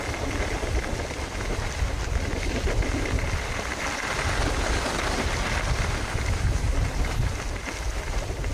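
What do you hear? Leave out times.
Skis sliding and scraping over groomed snow, mixed with wind rushing and buffeting over an action camera's microphone as the skier moves downhill, making a continuous hiss with a low, fluttering rumble.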